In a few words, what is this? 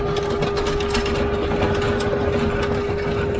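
tractor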